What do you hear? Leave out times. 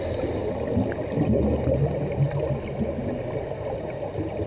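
Scuba diver breathing through a regulator underwater: a hiss on each inhalation and a loud burst of bubbles on each exhalation, repeated several times over a steady underwater background.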